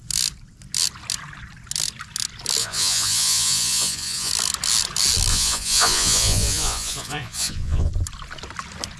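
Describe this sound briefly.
Water lapping and slapping against a sit-on-top fishing kayak's hull.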